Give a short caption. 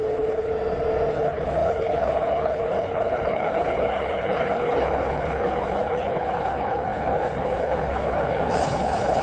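Wagonmasz 81-series metro train running in the tunnel, heard from inside the car. A steady whine from the traction drive rises slowly in pitch as the train gathers speed, over a constant rumble of the wheels on the rails.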